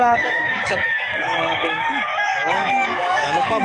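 A rooster crowing: one long, drawn-out crow, with people talking around it.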